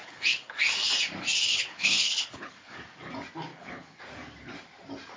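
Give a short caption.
Piglet squealing while being held and handled.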